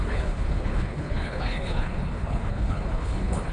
Tamsui District, New Taipei City - Sitting in front of the square
Sitting in front of the square, The distance protests, Many tourists, Footsteps, Traffic Sound
Please turn up the volume a little. Binaural recordings, Sony PCM D100+ Soundman OKM II
Danshui District, New Taipei City, Taiwan, 5 April 2014, ~18:00